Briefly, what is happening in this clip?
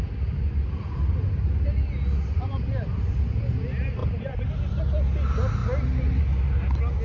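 Gusty wind buffeting the microphone, a heavy low rumble that rises and falls, over a Jeep Wrangler's engine working in the distance to climb a steep, soft-sand dune.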